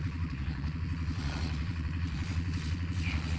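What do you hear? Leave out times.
Bear humming with its mouth to its paw: a steady low drone of fast, even pulses, like a small engine idling.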